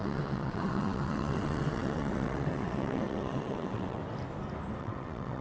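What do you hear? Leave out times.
City street traffic.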